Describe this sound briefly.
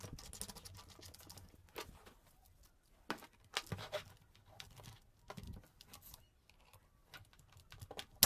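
A wrench and small metal parts being handled against a drill chuck, giving scattered sharp metal clicks and clinks.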